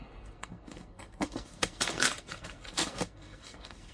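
An adhesive shipping label being peeled and torn off the top of a cardboard box: a series of short ripping tears, the loudest about two seconds in.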